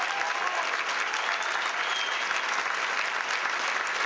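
Large audience applauding, a dense, steady clapping that holds its level throughout.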